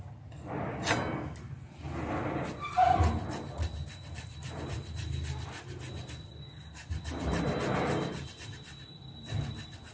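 Boiled potato being grated on a metal hand grater and crumbled by hand in a steel bowl: a few bursts of soft rubbing strokes.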